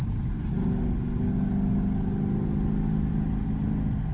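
V8 performance car engine pulling hard at track speed, heard from inside the cabin over a heavy road rumble. Its pitch climbs slowly, then drops briefly near the end and picks up again.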